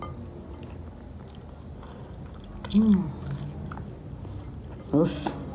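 A person chewing a mouthful of chicken, with small wet mouth clicks and lip smacks. A short "mm" of enjoyment about three seconds in, and a brief louder vocal sound near the end.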